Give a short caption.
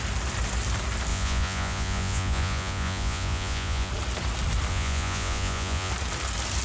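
Burger patties and their juices sizzling on a hot smoker grate.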